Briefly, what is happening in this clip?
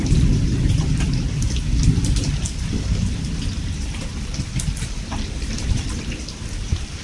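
Thunderstorm: steady heavy rain with a dense patter of drops, under low thunder rumbles.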